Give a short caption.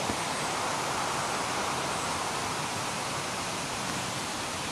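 Steady rushing hiss of background noise, even throughout.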